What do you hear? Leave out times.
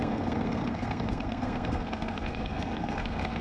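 Two-stroke dirt bike engine running steadily.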